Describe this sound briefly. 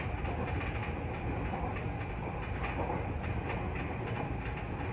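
Nankai 8300 series electric train running steadily at speed, heard from inside the front car: a continuous rumble of running noise with wheels clicking over the rail joints.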